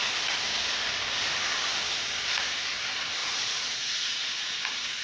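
A metal spoon stirring chicken pieces, onion and spices in an aluminium pressure cooker pan, with four sharp clinks of the spoon against the pan over a steady hiss.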